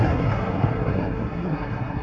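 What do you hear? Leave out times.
Boeing F/A-18F Super Hornet's two General Electric F414 turbofans, heard from the ground as the jet flies a display pass.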